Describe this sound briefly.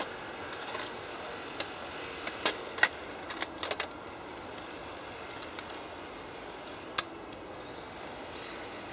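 Woodland ambience: a steady background noise with a few short, high bird chirps, and scattered sharp clicks and knocks from hands working a large-format field camera on its tripod.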